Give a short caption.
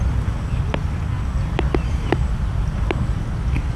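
A cow tearing off grass as she grazes.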